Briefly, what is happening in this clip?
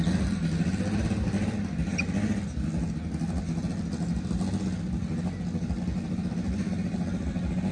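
Drag car's engine on a pass.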